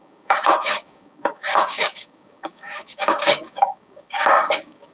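Kitchen knife slicing a zucchini lengthwise into strips on a wooden cutting board: about six separate crisp cuts, spaced unevenly.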